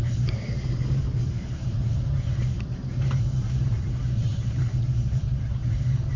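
Amtrak Cascades passenger train running along the track: a steady low rumble from the rolling train.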